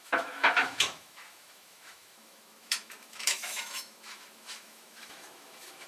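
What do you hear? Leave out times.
Kitchen handling sounds: irregular plastic clicks, knocks and rustles as a food-storage container's lid is taken off and cloth-wrapped vegetables are lifted out.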